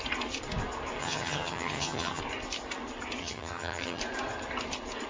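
Bicycle rattling and ticking while being ridden, with many irregular light clicks over a low rumble.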